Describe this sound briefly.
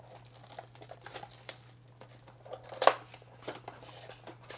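2019-20 Panini Mosaic trading card packs and their box packaging being torn open and crinkled. It comes in irregular bursts with scattered sharp taps and snaps.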